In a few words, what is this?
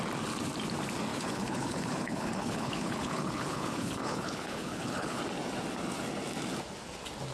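sizzling meat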